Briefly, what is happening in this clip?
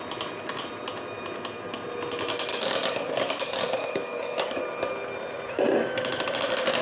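Electric hand mixer running with a steady motor whine, its beaters clattering in the bowl as flour is beaten into thick pumpkin batter.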